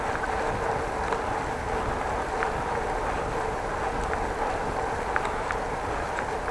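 Steady rolling noise of a bicycle riding along a concrete cycle path: a continuous hum and rush with a few faint ticks.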